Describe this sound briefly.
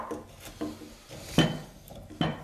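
Wood chisel chopping out the waste in a mortise cut into a wooden beam.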